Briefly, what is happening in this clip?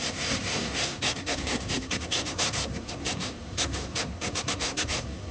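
Charcoal scraping across sketchbook paper in quick, faint back-and-forth shading strokes, coming in spells with short pauses between them.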